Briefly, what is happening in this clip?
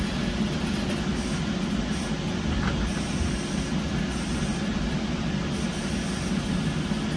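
Inside a GO Transit bilevel passenger coach, a steady low rumble and hum as the train rolls and slows into a station.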